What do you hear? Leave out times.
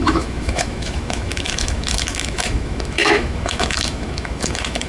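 Foil wrapper of a Pokémon promo card pack crinkling as it is handled and cut open with scissors, in scattered sharp crackles and rustles with short quiet gaps.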